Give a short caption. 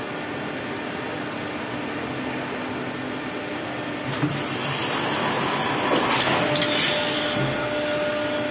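Drop tower ride's lift machinery running with a steady hum and mechanical noise.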